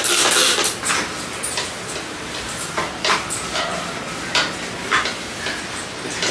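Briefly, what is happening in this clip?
Irregular clatter and knocks of hard household objects being handled and set down.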